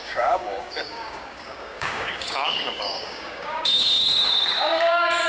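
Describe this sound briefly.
Youth basketball game in a gym: a ball bouncing on the hardwood floor, scattered knocks and shoe noise, and the voices of players and spectators echoing in the hall.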